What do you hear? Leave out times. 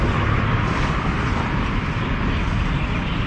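Road traffic: vehicle engines running with a steady low hum.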